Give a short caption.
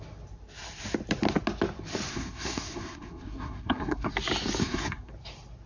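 Soft paper rustling and sliding in short bursts with pauses, as a vinyl record is drawn by hand out of its paper inner sleeve.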